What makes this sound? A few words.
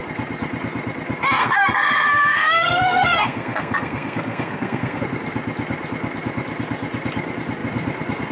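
rooster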